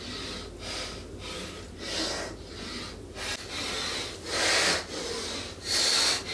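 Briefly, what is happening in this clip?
A man breathing hard from exercise.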